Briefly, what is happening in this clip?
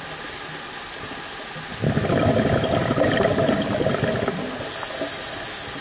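Scuba diver breathing through a regulator underwater.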